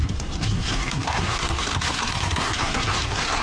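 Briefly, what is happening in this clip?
Wet crab pot being shaken out over a plastic crate: water pattering and dripping off the mesh.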